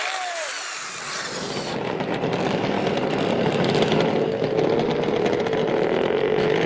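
An electric RC buggy spraying loose dirt for about a second and a half, then a loud motor-like buzz, like a small engine, that rises slowly in pitch near the end.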